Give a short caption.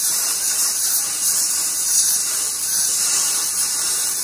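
Steady hiss of a gas welding torch flame.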